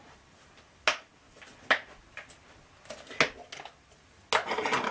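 Light clicks and knocks of plastic tubs and a spoon being picked up and set down on a table, with a short scraping rustle near the end.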